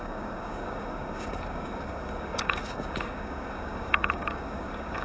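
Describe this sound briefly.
Steady road and engine noise inside the cabin of a moving truck.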